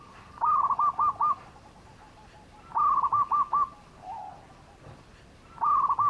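Zebra dove (perkutut) singing: three cooing phrases, each a quick run of about five staccato notes, about three seconds apart.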